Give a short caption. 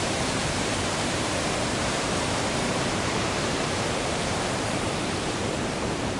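Waterfall and cascading whitewater rushing over rocks: a steady, loud, even rush of water.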